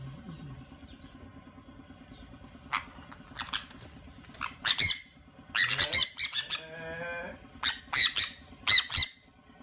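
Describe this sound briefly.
Sun conures squawking.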